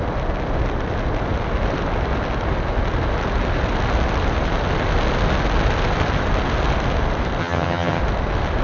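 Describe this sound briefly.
Steady rushing noise of airflow and motor on the onboard camera microphone of a radio-controlled FPV model aircraft in flight, loud and unbroken.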